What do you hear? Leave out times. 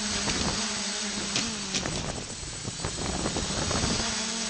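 FPV racing quadcopter's motors running at low throttle, a steady whine that wavers in pitch.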